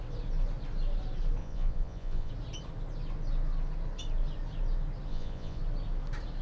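Caged greenfinches giving short, high chirping call notes every second or two, over a steady low background hum.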